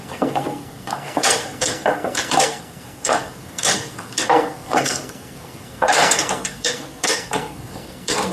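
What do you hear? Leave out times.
Steel chain cover of a Tru-Cut P-20 reel mower being worked into place over the drive chains: irregular metal clanks, scrapes and rattles, about ten in all with short pauses between.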